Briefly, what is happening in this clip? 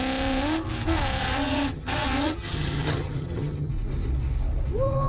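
Race-prepared Ford Bronco's engine driven hard on a dirt road, its pitch rising and falling again and again over loud rumble and road noise.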